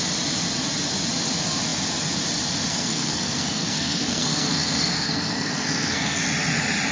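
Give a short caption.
Steady turbine aircraft noise on an airport ramp.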